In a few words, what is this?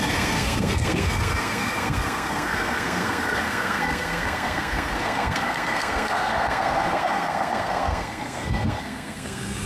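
electric train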